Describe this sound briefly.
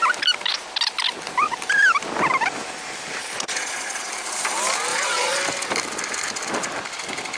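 Loose metal bus bars and terminal hardware clinking as they are handled on a tray of NiMH battery cells.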